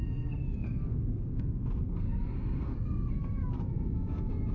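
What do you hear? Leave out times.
Airliner cabin noise, a loud steady low rumble. Over it, a small child's high voice cries out again and again in short falling wails.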